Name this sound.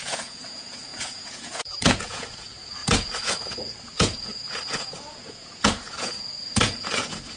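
chopping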